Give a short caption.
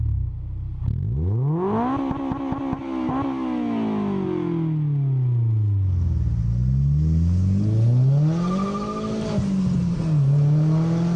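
A Honda S2000 with a J's Racing 70RS dual exhaust revving in quick blips, the pitch sweeping up and falling back.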